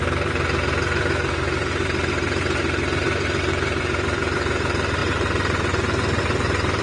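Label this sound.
tractor engine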